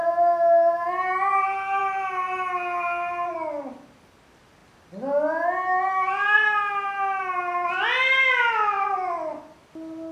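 Domestic village cat yowling at its own reflection in a mirror, taking it for a rival: three long drawn-out yowls, the second rising in pitch near its end and the last one short.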